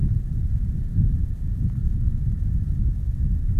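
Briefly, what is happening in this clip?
Uneven low rumble of wind buffeting an action camera's microphone outdoors.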